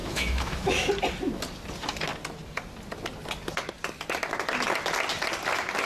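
Audience applauding, a few scattered claps at first that thicken into fuller applause about four seconds in.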